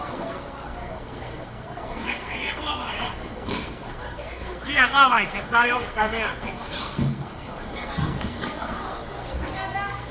南門市場, Taoyuan Dist., Taoyuan City - Walking through traditional markets
Walking through traditional markets, Traffic sound